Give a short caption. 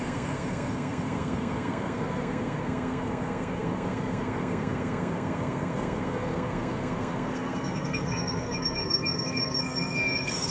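Intercity coaches rolling past.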